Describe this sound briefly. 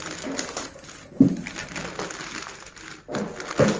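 Clear plastic wrapping crinkling and rustling as a two-burner glass-top gas stove is pulled out of its bag, with a few sharp knocks from handling the stove.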